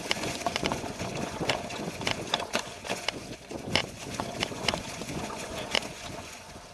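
Mountain bike rolling down a rough, leaf-covered trail: the tyres rustle through fallen leaves, with frequent sharp knocks and rattles as the bike jolts over the rough ground.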